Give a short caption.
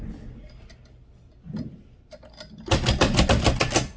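1925 AEG Mignon 4 index typewriter being typed on.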